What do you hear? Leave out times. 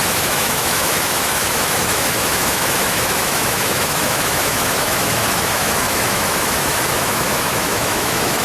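Todtnau waterfall's cascade rushing, a steady hiss of falling water.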